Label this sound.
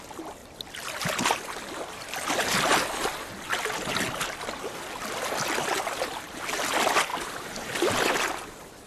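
lake waves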